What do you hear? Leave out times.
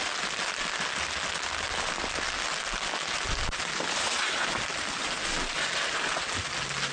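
Steady rain falling on a tarp overhead, with a few sharp knocks and clicks of gear being handled.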